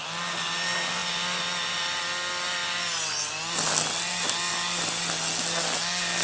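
Milwaukee M18 cordless string trimmer running with a steady whine. About three seconds in, the pitch dips as the line bites into grass, then many sharp ticks follow as the spinning line strikes grass and debris along the patio edge.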